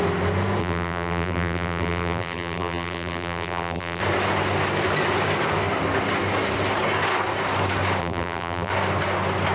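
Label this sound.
demolition machinery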